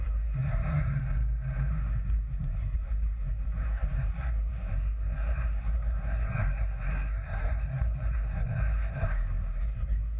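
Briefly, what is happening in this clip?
Sand rail dune buggy's engine running steadily under way, a continuous low drone with no breaks.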